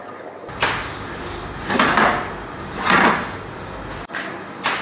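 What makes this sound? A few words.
scraping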